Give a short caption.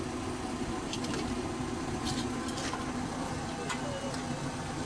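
Street ambience: a steady hum of traffic and indistinct voices.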